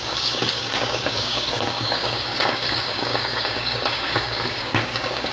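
Diced pork frying in oil in a clay cazuela on low heat: a steady sizzle with scattered crackles and pops.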